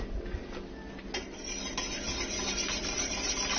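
Metal whisk stirring quickly against a stainless steel pan as dry gumbo base is shaken in and mixed into cold water. A couple of light taps come first, then the rapid scratchy whisking starts about a second in and keeps going.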